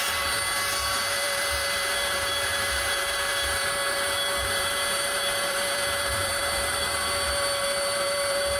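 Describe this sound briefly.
Wood-trimmer spindle of a four-axis CNC router running at steady high speed, a constant whine over a hiss of cutting, as the bit carves a wooden cylinder turned on the rotary axis.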